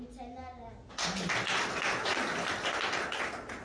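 A group of people clapping, starting about a second in, running for a few seconds and fading near the end; children's voices are heard briefly before it.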